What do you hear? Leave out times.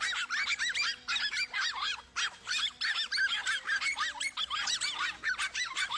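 Several dogs barking and yelping frantically at once, their short, high calls overlapping into a continuous din.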